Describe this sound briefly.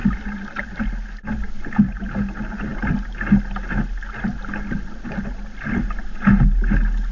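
Water rushing along and slapping irregularly against the hull of a small Sabot sailing dinghy under way through choppy water.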